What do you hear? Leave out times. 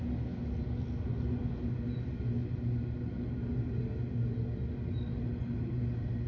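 Empty diesel-hauled coal train moving slowly: a steady, unchanging diesel locomotive hum over a low rumble.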